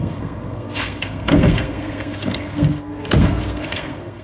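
The rear doors of a Renault Dokker Stepway van being shut one after the other: two thuds about two seconds apart, the second the louder, with a lighter knock between them.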